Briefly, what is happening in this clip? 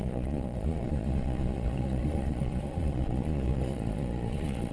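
Twin Suzuki outboard motors running with a steady low rumble and a faint steady hum, mixed with wind buffeting the microphone.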